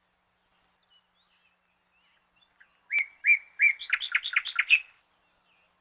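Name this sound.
bird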